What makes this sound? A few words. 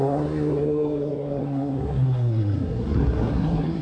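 car engine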